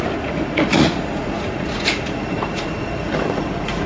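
A sharp knock at the very start and a louder knock about a second in, with a few faint clicks later, over steady background noise.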